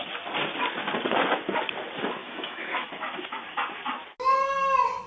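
Dense scratchy noise, then, after an abrupt change about four seconds in, a single drawn-out animal call lasting under a second that dips slightly in pitch at its end.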